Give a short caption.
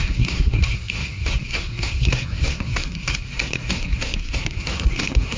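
Shimano Stradic 5000 spinning reel cranked quickly on a jig retrieve.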